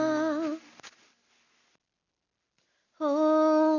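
Unaccompanied singing voice holding a long, steady note that ends under a second in. About two seconds of dead silence follow, then a new held note begins near the end.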